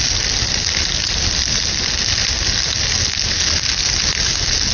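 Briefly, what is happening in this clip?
Bacon sizzling in a Toaks titanium frying pan over a wood-burning gasifier stove: a steady high hiss with scattered small pops.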